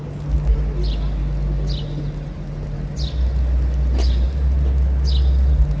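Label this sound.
bird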